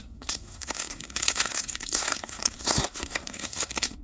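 Baseball card pack wrapper being torn open and crinkled: a dense run of crinkling and tearing with sharp clicks, busiest from about a second in until near the end.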